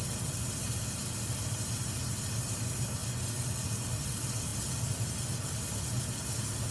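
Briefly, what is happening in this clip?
Oxy-acetylene torch burning steadily, a low even rumble with a hiss above it, as it melts a silver charge in a crucible. The flame is set slightly rich with extra acetylene.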